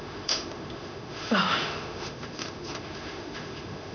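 A person eating cooked cabbage with her mouth closed: a sharp lip smack about half a second in, then a short hummed "mm" falling in pitch about one and a half seconds in.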